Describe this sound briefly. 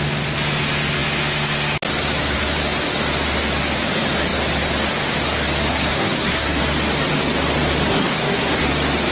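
High-pressure washer wand spraying water onto a truck's chassis and tyres: a steady, loud hiss of spray.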